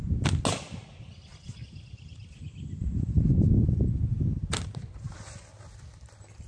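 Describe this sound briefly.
Rubber-tube slingshot shooting 3/8-inch ammo at cans in quick succession.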